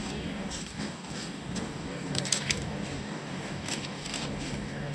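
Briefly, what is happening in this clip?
Small metallic clicks and clinks of bolts and washers being handled and turned in with a T-handle hex key.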